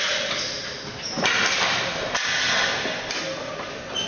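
Ball hockey play: four sharp clacks of sticks and the plastic ball striking, roughly a second apart, each ringing out in a long echo through the large arena.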